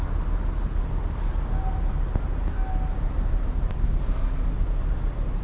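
Wind buffeting the microphone, a steady low rumble, with a few faint short tones.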